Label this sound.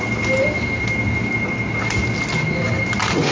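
chewing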